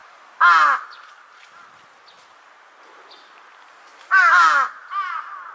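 Large-billed crow cawing: one loud caw about half a second in, then two more close together near the end, the second softer, each call falling slightly in pitch.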